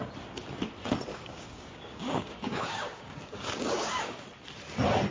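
A bag's zipper being pulled open in a series of short strokes, the loudest about four and a half seconds in.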